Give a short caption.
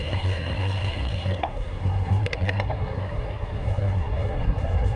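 Steady wind buffeting and road rumble on a handlebar-mounted GoPro of a road bike riding along a street, with scattered clicks and rattles from the bike and mount.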